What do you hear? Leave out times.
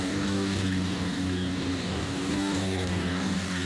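Several 450cc four-stroke single-cylinder dirt-track race motorcycles lapping inside a large arena, their engines revving up and down through the corners.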